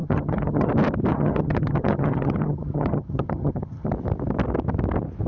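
Loud, gusty wind buffeting the microphone, with irregular crackles running through it.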